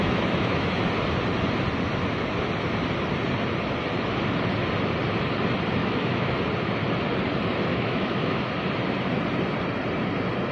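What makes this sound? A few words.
rain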